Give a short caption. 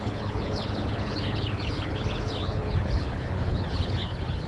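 Outdoor background noise with small birds chirping busily throughout, over a low steady hum.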